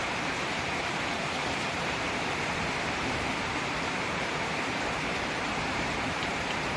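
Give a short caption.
Heavy rain pouring steadily onto a flooded street and pavement, a dense even hiss of downpour.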